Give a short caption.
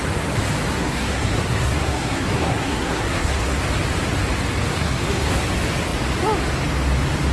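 Heavy rain pouring steadily, a constant even hiss.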